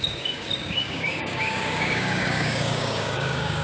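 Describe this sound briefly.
Small birds chirping repeatedly over a low rumble, with a couple of thumps.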